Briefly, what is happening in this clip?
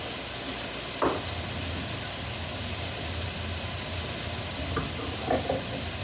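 Chicken and garlic frying in a sauté pan on a gas burner, a steady sizzle with a few sharp pops standing out through it.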